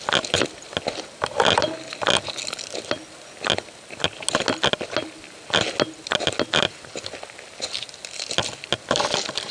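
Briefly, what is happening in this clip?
Footsteps crunching on gravel and dry fallen leaves, an uneven run of steps with some sharper, louder crunches among them.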